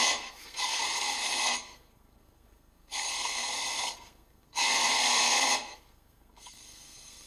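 A spirit box sweeping radio stations, giving bursts of radio static: five hissing bursts of about a second each, separated by short silences. The first and fourth bursts are the loudest and the last is faint.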